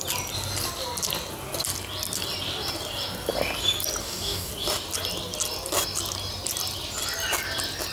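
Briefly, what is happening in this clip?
Close-up eating sounds: chewing and lip smacks from a person eating rice and dal by hand, with fingers squelching and mixing rice on a steel plate and scattered small clicks.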